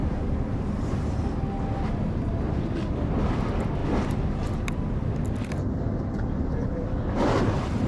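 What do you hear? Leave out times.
Steady low rumble of harbour background noise.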